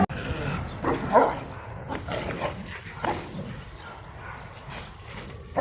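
A large dog barking a few times in short barks, the loudest about a second in and a pair close together about five and a half seconds in.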